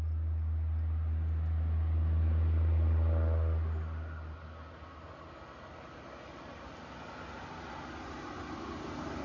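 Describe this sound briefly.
Heavy coal trucks' diesel engines running on the road: a low engine rumble.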